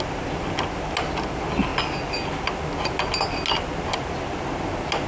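Irregular light metallic clicks and ticks of an L-wrench turning a cylinder-head bolt on a Honda CG 150 engine. The bolt turns without ever tightening because its threads in the aluminium head are stripped.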